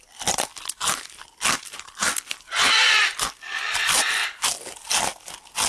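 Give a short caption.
Porcupines chewing food.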